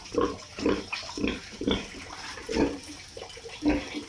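Sow giving short, repeated grunts, about two a second.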